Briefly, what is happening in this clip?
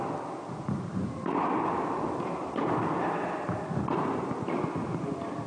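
Tennis ball struck by rackets and bouncing on the court in a rally.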